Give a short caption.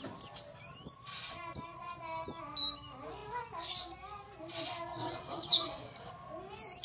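White-eye (pleci) twittering in rapid bursts of thin, high, sweeping chirps.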